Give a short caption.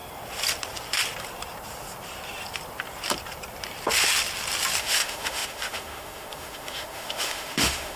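Scattered rustles, scrapes and clicks of jute twine being pulled taut and wrapped around a wooden crossbar pole lashed to a tree trunk, with shuffling in dry leaf litter.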